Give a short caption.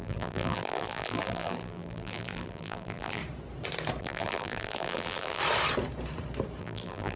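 Plastic packaging and wrappers crinkling and rustling as items are unwrapped by hand, with scattered clicks and taps. The rustling comes in several bursts.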